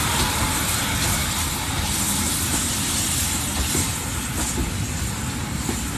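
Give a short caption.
GWR tank steam locomotive No. 5199 and its coaches moving slowly along the track.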